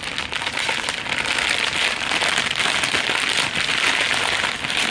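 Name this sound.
snack bag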